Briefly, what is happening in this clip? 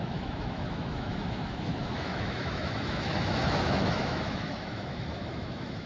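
Ocean surf breaking and washing up the beach.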